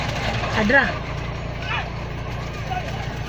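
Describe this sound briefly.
Car engine running with a steady low rumble, heard from inside the cabin.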